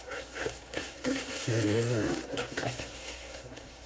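Soft squishing and patting of a ball of bagel dough being pressed and rolled between the hands. A man's voice gives a brief low hum about halfway through.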